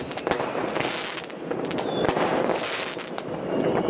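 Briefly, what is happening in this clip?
Fireworks and firecrackers going off in great numbers: a dense run of overlapping bangs and crackling.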